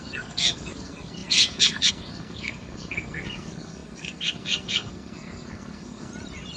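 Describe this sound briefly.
Black drongo chicks begging in the nest while the parent feeds them: scattered short, high chirps.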